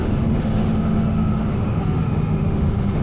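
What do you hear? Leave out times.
Alexander Dennis Enviro200 Dart bus under way, its Cummins ISBe diesel engine driving through a Voith DIWA automatic gearbox.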